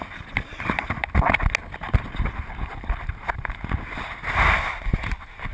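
Wind rushing over a handheld action camera's microphone, with irregular knocks and clicks from the camera being handled while swinging; the rush swells about four and a half seconds in.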